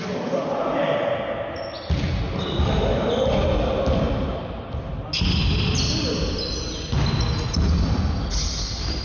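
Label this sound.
basketball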